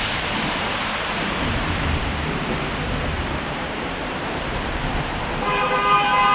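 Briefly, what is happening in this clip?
Street traffic.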